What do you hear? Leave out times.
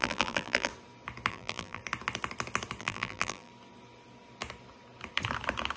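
Typing on a Keychron K2 mechanical keyboard fitted with lubed Gateron CJ linear switches.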